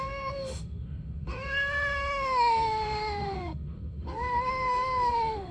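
Cats yowling in an aggressive standoff before a fight: three long, drawn-out yowls. The middle one is the longest, and each sags in pitch as it ends.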